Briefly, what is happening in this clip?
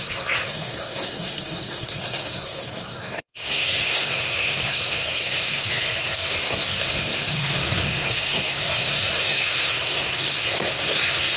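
Milkfish (bangus) fillets frying in hot oil in a frying pan.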